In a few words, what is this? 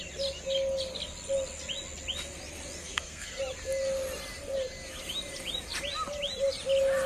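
birds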